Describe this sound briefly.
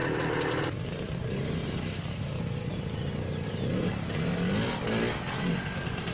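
Classic two-stroke trial motorcycles running at low speed, the engine note rising and falling as the throttle is blipped through the section.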